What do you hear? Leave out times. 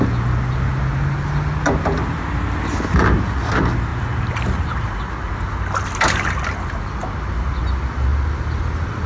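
Water splashing and sloshing as a hooked tilapia thrashes at the surface beside a boat and is lifted out by hand.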